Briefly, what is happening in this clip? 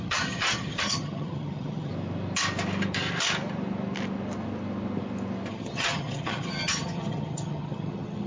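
Sharp metallic taps and clanks as steel axle-truss plates are handled and fitted on a steel-grate welding table.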